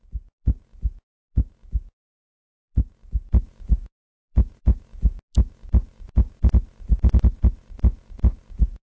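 Low thumping beats in close lub-dub pairs, like a heartbeat. They start spaced out with silent gaps, then grow faster and denser with more layered sound from about two and a half seconds in, and cut off abruptly near the end.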